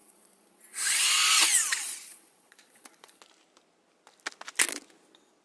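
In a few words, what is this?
power drill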